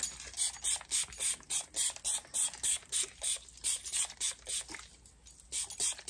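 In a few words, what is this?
spray bottle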